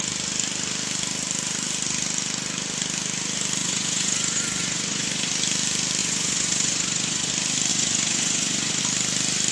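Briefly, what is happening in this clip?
Small engine of a riding lawn mower running steadily as it drives across a field towing a small cart, growing gradually louder as it comes closer.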